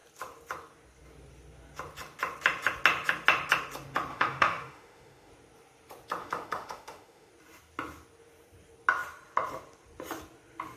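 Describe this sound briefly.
Kitchen knife chopping an onion on a cutting board.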